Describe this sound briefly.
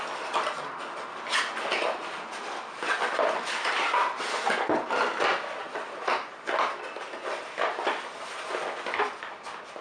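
Cardboard packaging being handled: a product box slid out of its sleeve and a cardboard inner box opened, with irregular scrapes, rustles and light knocks.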